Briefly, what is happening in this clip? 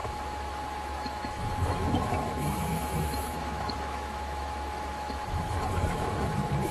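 A scuba diver's regulator heard underwater.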